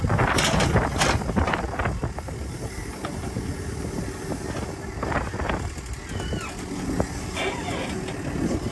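Backhoe's diesel engine running steadily while it digs, with a cluster of sharp knocks and scraping in the first second or two as the bucket works the soil.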